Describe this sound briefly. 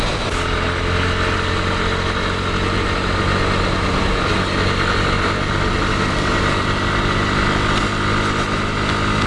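Bajaj Pulsar NS160's single-cylinder engine pulling under the rider, its pitch climbing in each gear and dropping back at each upshift several times.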